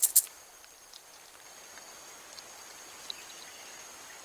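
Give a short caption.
Rattlesnake shaking its tail rattle in a continuous high buzz, a defensive warning to keep away.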